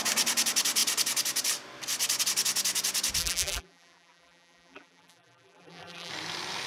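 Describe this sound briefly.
Olive wood spoon being hand-sanded with sandpaper.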